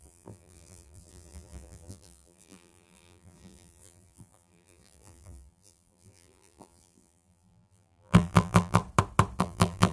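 Metal spoon scraping faintly through moist hardwood sawdust in a plastic tub as it is levelled, then near the end a quick run of loud knocks on the tub, about seven a second for two seconds.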